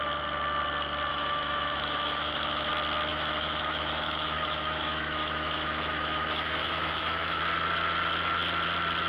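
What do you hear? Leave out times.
Vintage farm tractor engine running steadily as the tractor drives along.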